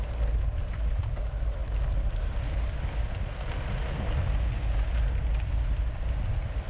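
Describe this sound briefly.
Steady wind buffeting the microphone of a mountain bike moving at about 27 km/h, over the rumble of its tyres rolling on a sandy dirt road.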